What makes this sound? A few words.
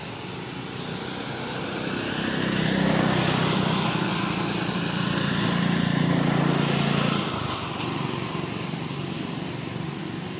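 engine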